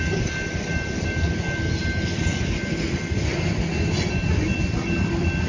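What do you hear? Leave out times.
Freight train of covered hopper cars rolling steadily past, a continuous rumble of wheels clacking over the rails. A railroad crossing's warning bell rings repeatedly over it.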